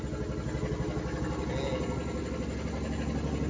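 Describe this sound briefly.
Fishing boat's engine running steadily while the boat is under way, a low, even, fast throb.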